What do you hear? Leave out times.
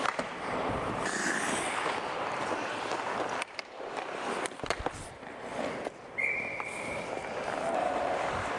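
Ice hockey skates scraping and carving the ice around the net, with sticks and puck clattering and sharp knocks from shots.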